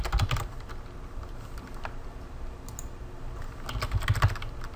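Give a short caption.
Typing on a computer keyboard in short bursts of key clicks, with pauses between the bursts.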